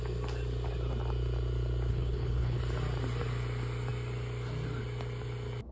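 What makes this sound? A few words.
air pump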